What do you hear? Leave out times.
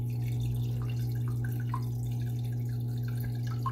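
Home aquarium: a steady low hum from its pump.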